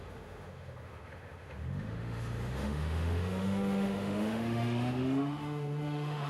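Mitsubishi 4M40 2.8-litre turbo diesel with a straight-piped 2.5-inch mild-steel exhaust and no mufflers, labouring low for about two seconds, then revving up steadily under load and holding high revs as the Pajero ploughs through deep mud. Tyres churn and spray mud and water through the middle of it.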